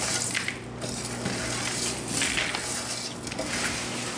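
Dry baked Chex Mix rustling and crunching as handfuls are scooped and swept across aluminum sheet pans and tipped into a plastic bucket.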